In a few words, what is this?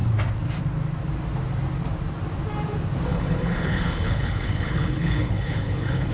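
motor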